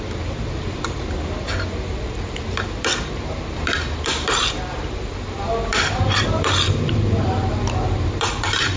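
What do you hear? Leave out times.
Metal spoon and fork clinking and scraping against a dish while someone eats, in irregular taps with a few quick clusters.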